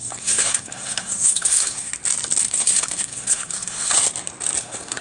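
Silver foil transfer sheet crinkling as it is peeled off and handled over black cardstock after foiling: an irregular run of dry crackles.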